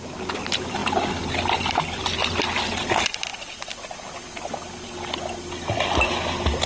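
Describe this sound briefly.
A puppy paddling and splashing through shallow water in several bouts, with quieter spells between them.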